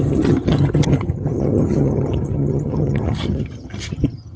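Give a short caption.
Scooter wheels rolling over rough ground.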